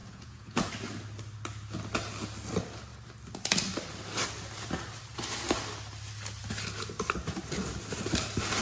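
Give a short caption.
A cardboard shipping box being opened by hand: tape pulled off, flaps pulled open and packing paper crinkling, with scattered knocks and rustles. A steady low hum runs underneath.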